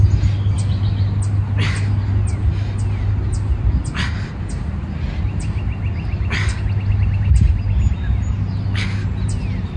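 A man's heavy breaths during push-ups, one forceful breath about every two and a half seconds, over a steady low hum, with birds chirping.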